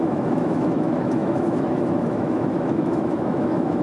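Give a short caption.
Steady drone of a Boeing 737's jet engines and rushing airflow, heard inside the passenger cabin in flight.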